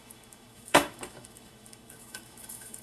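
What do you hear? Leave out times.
Small clicks and clinks of a vanilla extract bottle and metal measuring spoon being handled.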